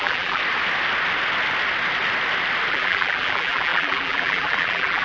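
Audience applauding steadily: dense, even clapping.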